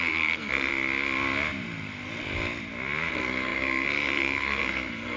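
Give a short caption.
Honda CRF250 single-cylinder four-stroke motocross engine with a Yoshimura exhaust, revving up and dropping back again and again as the bike is accelerated, shifted and braked around the track. Heard close up from a helmet-mounted camera.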